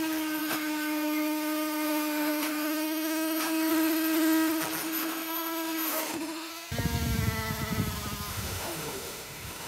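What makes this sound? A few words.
rotary tool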